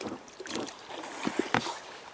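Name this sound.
paddle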